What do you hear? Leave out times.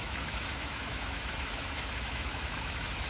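Small garden-pond waterfall splashing into the pool, a steady even rush of falling water.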